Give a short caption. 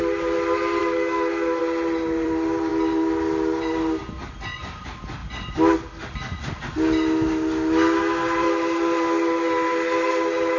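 Steam locomotive No. 89's whistle blowing for the crossing, several pitches sounding together as one chord: a long blast, a brief short one.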